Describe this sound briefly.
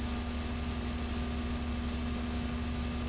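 Steady electrical hum and hiss with no other sound: the noise floor of a silent film's transfer.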